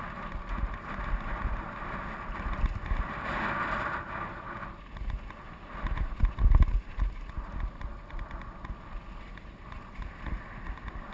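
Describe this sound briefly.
Steel hardtail mountain bike (GT Peace 9'r) riding down dry dirt singletrack: its tyres roll on the dirt and it rattles over the bumps, with several heavy thumps.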